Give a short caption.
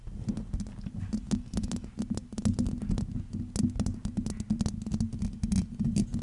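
Long fingernails and fingertips scratching and rubbing across the metal mesh grille of a Blue Yeti microphone, heard through that same mic: a low, rumbling scratch with many sharp nail clicks, easing off for brief moments now and then.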